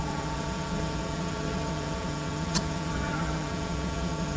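Steady electrical mains hum in the audio feed, with a single sharp click a little past halfway.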